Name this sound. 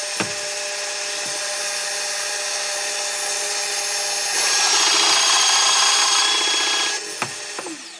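drill press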